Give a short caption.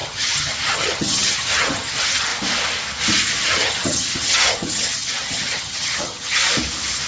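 Stiff-bristled push brooms scrubbing a wet concrete floor in repeated, uneven scraping strokes.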